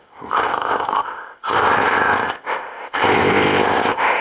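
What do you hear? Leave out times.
Gorilla calling.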